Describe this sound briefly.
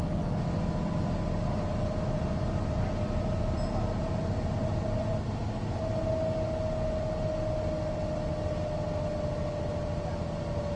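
Mercedes-Benz O405NÜ city bus driving, its engine running with a steady low drone and a high whine that drifts slowly in pitch.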